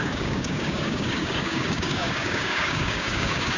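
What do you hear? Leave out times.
Ride-on miniature railway train hauled by an Intercity 125 miniature locomotive, running along the track with passengers aboard: a steady, loud rolling noise of wheels on rails.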